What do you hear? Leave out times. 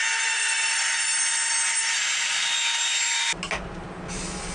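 A run of short clicks and knocks.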